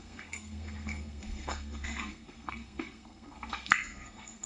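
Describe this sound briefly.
Biting into and chewing a soft cheese bagel with jam filling: faint close mouth clicks and smacks throughout.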